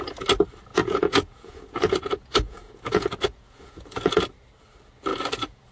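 Repeated short bursts of metallic clicking, about every half second, as a small hand driver is turned back and forth to drive the screws holding the rear of a car's center console.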